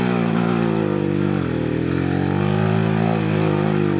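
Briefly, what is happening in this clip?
Bashan 250 quad's 250 cc engine revving hard as it is ridden.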